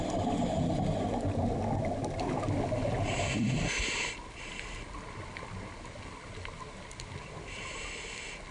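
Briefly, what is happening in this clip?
Scuba diver breathing through a regulator, heard underwater: short hissing inhalations alternate with longer, louder bursts of low, gurgling exhaled bubbles, a few breath cycles in all.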